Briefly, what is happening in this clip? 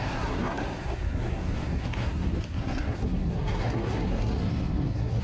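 Wind rushing over the microphone of a downhill mountain bike (Scott Gambler) descending a dirt and rock trail at speed, with the tyres rumbling on the ground and the bike rattling. Frequent sharp knocks as the bike hits rocks and bumps.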